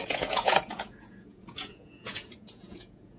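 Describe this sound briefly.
Hand tools being picked up and handled: scattered light clicks and rustles.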